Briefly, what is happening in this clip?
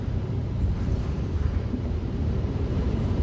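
City bus riding along, heard from inside the cabin: a steady low rumble of engine and road noise with a few brief rattles and clicks.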